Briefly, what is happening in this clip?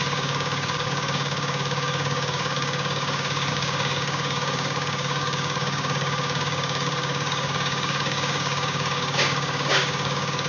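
8mm cine projector running: a steady mechanical whirr and hum.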